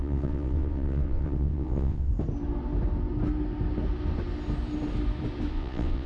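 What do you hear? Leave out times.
Passenger coach of a steam-hauled train rolling along the track, heard at an open window: a steady low rumble with a dense, continuous clicking of wheels over the rails.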